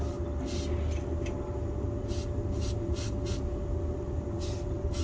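Short, faint hisses of a Flex Seal liquid rubber aerosol can, sprayed in about ten brief bursts, each a fraction of a second long, from a spray-can adapter worked by a pull cord on a telescopic pole. A low steady rumble lies underneath.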